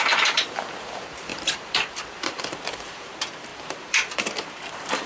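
Irregular clicks, knocks and scuffs of fishing gear being handled and set down on rocky ground, with a sharper knock about four seconds in.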